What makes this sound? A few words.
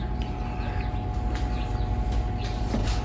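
room hum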